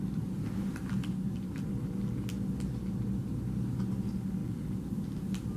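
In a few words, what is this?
machine hum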